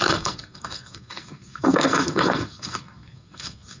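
Tarot deck being shuffled by hand: a loud papery rush of cards at the start, a second, softer burst of shuffling about two seconds in, and a few faint card clicks between.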